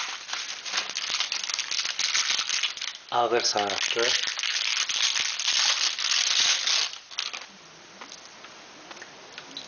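Bubble wrap and a thin plastic bag crinkling and rustling as they are pulled off a wristwatch by hand, stopping about six and a half seconds in.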